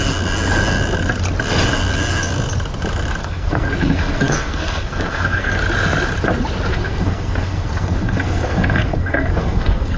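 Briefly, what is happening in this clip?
C&C 110 sailboat under sail: water rushing along the hull over a steady low rumble of wind on the microphone, with scattered light clicks and knocks.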